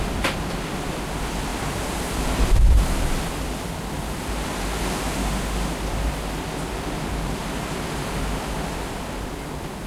THe wind moves the leaves of some trees on a hill. The recorder is placed inside the little house with thw windows and door open.